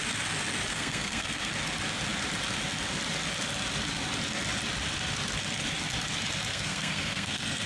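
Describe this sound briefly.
Two N scale model trains running on the layout, a Kato SD40-2 diesel pulling freight cars and a passenger train on the next track: a steady, light rattle of small wheels on rail and running motors, with faint clicks.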